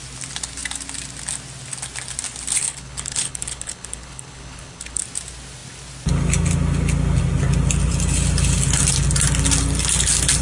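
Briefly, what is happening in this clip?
Hands working homemade borax slime.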